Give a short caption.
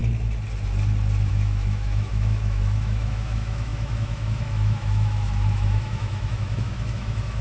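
Carbureted 350 small-block V8 with headers and Flowmaster dual exhaust idling with a steady low note.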